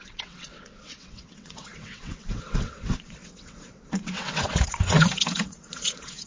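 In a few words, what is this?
water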